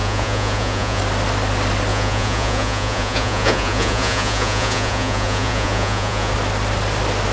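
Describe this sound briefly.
Muddy water rushing through a freshly breached beaver dam, over the steady running of a mini excavator's diesel engine. A few short knocks stand out as the bucket works into the branches and mud.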